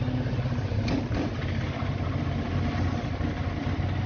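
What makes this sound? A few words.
vehicle engine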